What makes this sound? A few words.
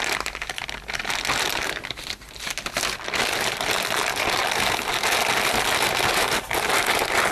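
plastic bag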